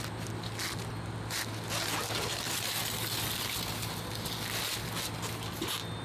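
Plastic and foam packing wrap on a folded e-bike crinkling and rustling as the bike is pulled out and handled, with a few sharp knocks; busiest about two to four seconds in.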